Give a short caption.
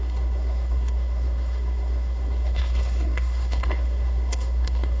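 Scattered computer mouse clicks and keyboard key presses, a dozen or so single clicks with gaps between them, over a steady low electrical hum.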